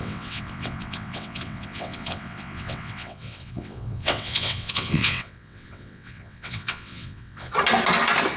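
Hydraulic hose quick couplers on a tractor loader being unplugged and handled: sharp metal clicks and rattling, louder about four seconds in and again near the end, over a low steady hum that fades out about five seconds in.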